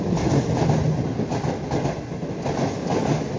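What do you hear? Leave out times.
Pakistan Railways Greenline Express train passing at speed.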